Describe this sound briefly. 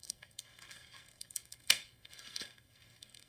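Cardstock paper leaves and a satin ribbon bow rustling and crinkling as hands handle and adjust them, in scattered soft bursts.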